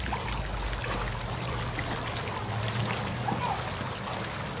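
Swimming-pool water splashing and trickling as a dog paddles across the pool, over a low steady hum.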